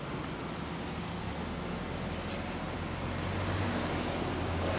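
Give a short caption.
Suzuki GSX250SS Katana's parallel-twin engine idling steadily through a Moriwaki aftermarket exhaust.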